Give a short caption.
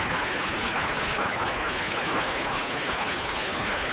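Loud rushing airflow over the onboard camera's microphone on an RC P-47 in flight, with a faint steady whine from its electric motor and propeller.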